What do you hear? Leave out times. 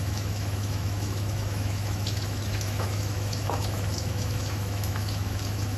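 Sliced onions frying in hot oil in a cast-iron karahi, a steady sizzle with scattered small pops and crackles.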